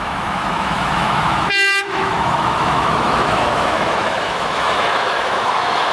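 EP2K electric locomotive giving one short horn blast about one and a half seconds in, a greeting from the crew, over the steady rolling noise of the train, which grows louder as its passenger coaches pass close by.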